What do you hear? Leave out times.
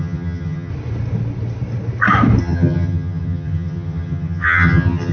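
Inside a car moving slowly on a snow-covered road.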